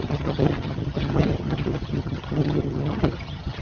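Wind rumbling on the microphone, with irregular footsteps on a sandy trail.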